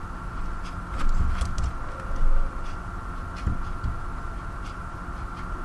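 Stylus tapping and scratching on a graphics tablet: irregular faint clicks with a couple of louder knocks about one and a half and nearly two and a half seconds in, over a steady high electrical hum.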